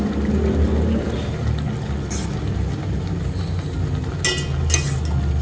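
Rice and water boiling in a steel pot on a gas stove burner: a steady low rumble. A metal spoon clinks against the steel pot three times, from about two seconds in.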